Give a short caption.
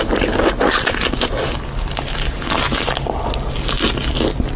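Close-miked eating: dense crackling crunches of bites and chewing into a crispy fried chicken burger.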